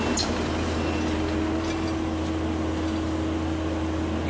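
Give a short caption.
Kubota SVL75-2 compact track loader's four-cylinder diesel engine running steadily under load as the machine drags a gauge-wheeled grading attachment through the gravel road surface.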